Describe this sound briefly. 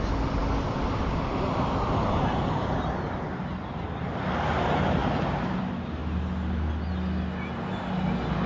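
Road traffic passing: vehicles' tyre and engine noise swell and fade one after another.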